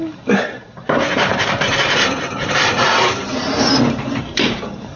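Wooden pizza peel scraping and knocking against the oven rack and steel baking plate as a pizza is slid off it into the oven, then a sharp knock near the end.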